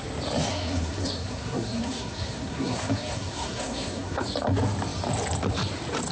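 Soft handling noises as a cat is held and moved on a wooden table: faint rustling with a few short knocks, the loudest about four and a half seconds in.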